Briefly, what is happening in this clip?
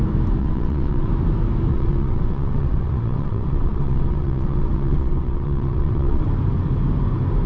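Steady road and engine noise of a BMW 220d xDrive Gran Coupe with its four-cylinder diesel, cruising on the autobahn: an even low rumble that holds level throughout.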